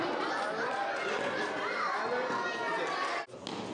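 Many young children talking and calling out over one another in a large gymnasium hall. The chatter cuts off abruptly about three seconds in, followed by a single sharp click and quieter voices.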